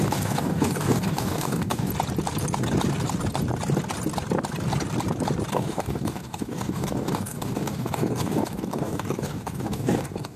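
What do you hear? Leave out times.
A horse's hooves clip-clopping steadily on a paved road as it pulls a cart.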